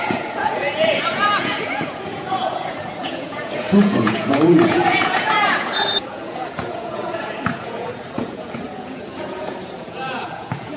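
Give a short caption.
Sounds of a live basketball game: players and spectators calling out around the court while the ball bounces on the floor.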